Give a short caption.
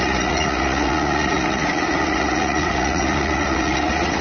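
Truck-mounted borewell drilling rig running steadily with a loud engine hum while water is blown out of the bore and gushes from the casing.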